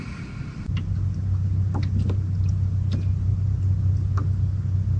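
A boat motor comes on about a second in and runs with a steady low hum, with a few light clicks over it.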